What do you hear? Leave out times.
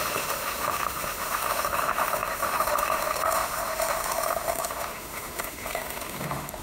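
Ice-cold water poured slowly from a glass measuring jug onto coffee grounds in a Bodum iced coffee maker's glass carafe.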